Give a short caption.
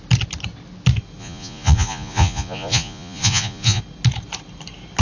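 Typing on a computer keyboard: uneven runs of keystrokes with short pauses between them.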